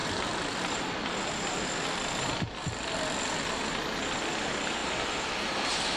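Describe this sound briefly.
Steady construction-site din of engines and machinery running.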